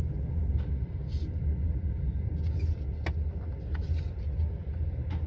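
Steady low rumble of a moving night-train sleeper coach heard from inside the compartment, with a few light clicks and short rustles as a paper booklet is handled.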